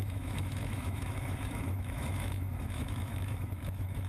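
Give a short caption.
Steady low rumble of road vibration and wind picked up by a seat-post-mounted GoPro Hero 2 in its housing as the bicycle rolls along a paved path, with no change over the stretch.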